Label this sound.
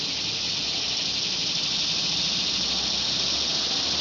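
cicada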